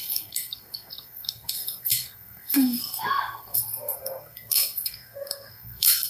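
Plastic Lego bricks clicking and rattling as pieces are pressed onto a small Lego car model and handled, with three sharp clicks, the loudest near the end.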